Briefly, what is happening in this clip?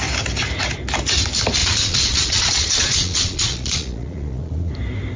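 Scratching and rustling with light clicks as a cat moves and paws inside a slatted plastic basket, its claws and fur brushing the plastic.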